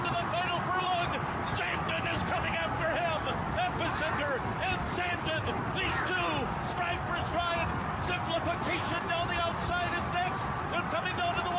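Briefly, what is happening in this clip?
Many excited voices shouting over one another, with a horse-race call in the mix, without a break.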